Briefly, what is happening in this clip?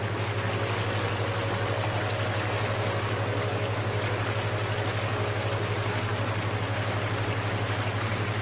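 Steady running water, like a flowing stream, over a constant low hum, with faint held notes that change now and then.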